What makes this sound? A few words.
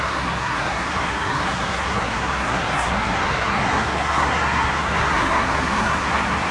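road traffic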